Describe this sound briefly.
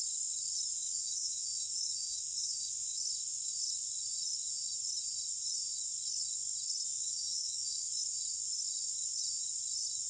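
A chorus of crickets chirping steadily in a high, evenly pulsing rhythm over a low rumble.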